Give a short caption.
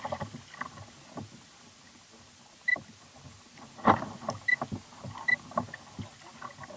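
Water sloshing and splashing against a kayak hull as a large hooked corvina thrashes at the surface beside it, with irregular knocks and clicks.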